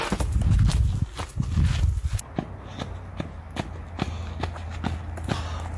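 Hurried footsteps with a heavy low rumble for the first two seconds or so, then evenly paced footsteps clicking on hard pavement, about two steps a second, over a low steady hum.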